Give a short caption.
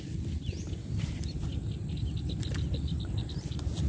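Wind buffeting the microphone in a steady low rumble.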